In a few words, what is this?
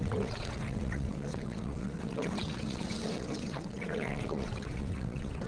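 canoe paddle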